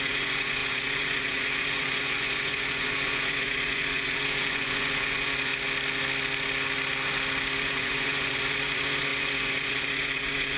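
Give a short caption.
Paramotor engine and propeller running at a steady throttle: one unchanging drone with a strong hiss over it.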